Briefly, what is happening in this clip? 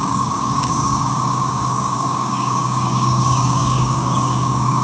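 Periodical cicadas chorusing: a steady, even drone that does not change.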